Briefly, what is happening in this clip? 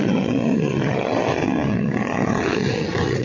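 Several motocross dirt bike engines revving hard through mud, their pitch rising and falling as the bikes pass.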